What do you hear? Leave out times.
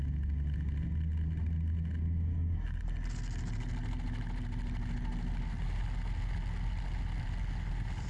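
CNC mill-turn lathe turning a cast-iron part with a 95-degree insert tool held in its upper spindle: a steady low machine rumble under the hiss of cutting.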